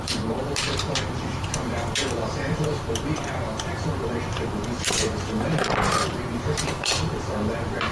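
Sharp metallic clicks and clinks of needle-nose pliers working the wire parts off a wooden spring mouse trap. They come scattered, with a quick flurry of clicks past the middle.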